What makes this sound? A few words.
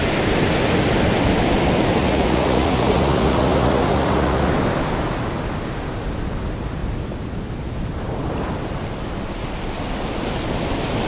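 sea surf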